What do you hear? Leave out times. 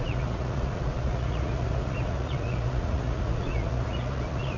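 Steady outdoor background noise with a low hum, and small birds giving short, high chirps off and on.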